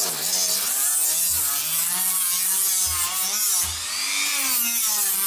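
Dremel rotary tool fitted with an 80-grit sanding bit (No. 502) running at speed and sanding old paint off a plastic car bumper, its whine wavering up and down in pitch over a hiss of abrasion.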